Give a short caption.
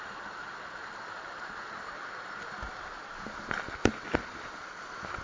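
Steady rush of running water.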